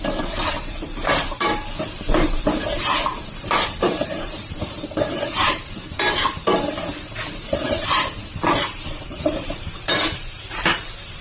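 A steel ladle stirring Indian gooseberry, green chilli and ginger pieces around a non-stick kadai, irregular clinks and scrapes against the pan over the sizzle of the hot oil and spices. The loudest clink comes about nine and a half seconds in, and the stirring stops soon after, leaving only the sizzle.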